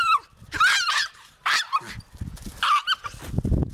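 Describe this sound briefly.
Jagdterrier (German hunting terrier) yelping and whining in excited play.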